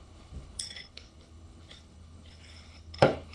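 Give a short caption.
Steel drill-rod handle and tubular chuck key body clinking together as the handle is fitted through the key's cross hole. A few sharp clinks with a short metallic ring.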